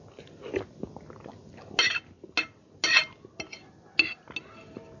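Spoon clinking and scraping against a white bowl of soup while eating, with a run of sharp clinks in the middle, some ringing briefly.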